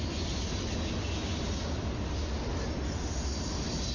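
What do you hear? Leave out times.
Freight cars of a passing CSX manifest train, tank cars and covered hoppers, rolling by close at hand: a steady loud rumble of steel wheels on rail, with high-pitched wheel squeal rising and fading several times.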